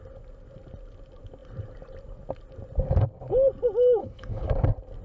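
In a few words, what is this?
diver bubbles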